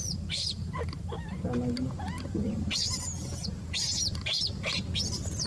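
Baby monkey squealing: short, high-pitched cries that bend up and down, coming in quick runs. One run comes right at the start and a longer one about halfway through, with a quieter stretch between.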